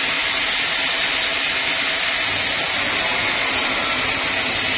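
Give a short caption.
Vertical band sawmill running steadily, its blade sawing through a large teak log.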